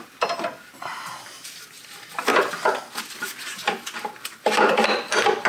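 Metal parts clinking and knocking as a car's engine mount bracket is worked loose and lifted out by hand, in several short clusters of clatter.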